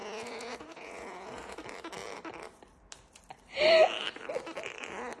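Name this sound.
cockatoo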